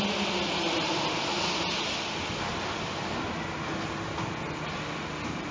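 Leather trimming and transfer conveyors running: a steady mechanical rumble and hum. A high hiss over it fades out about two seconds in.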